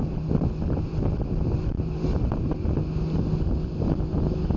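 Wind buffeting the microphone over rushing, splashing water as the boats move through the chop, with a faint steady low hum underneath.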